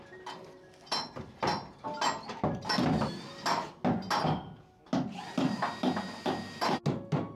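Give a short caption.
Irregular metal-on-metal clanks and knocks of a hammer striking steel scaffold props and pipes, some strikes ringing briefly.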